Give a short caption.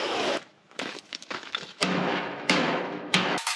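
Cordless impact wrench hammering on trailer wheel lug nuts in rapid bursts.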